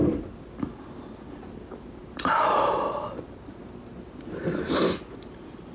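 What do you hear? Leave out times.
A woman breathing hard through her mouth against the burn of very spicy noodles.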